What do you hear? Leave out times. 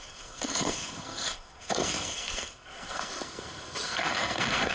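Metal snow shovel scraping and scooping through packed snow in a series of strokes.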